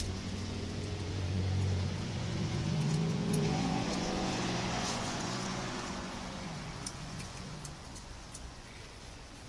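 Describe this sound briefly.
A motor vehicle passes by.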